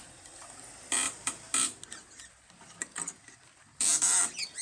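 Rustling of a mesh cloth cage cover rubbing against the phone in several loud bursts, followed about four and a half seconds in by three or four quick bird chirps.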